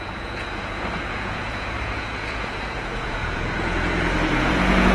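A motor vehicle driving past on the street, its engine and tyre noise growing steadily louder and peaking near the end as it comes close.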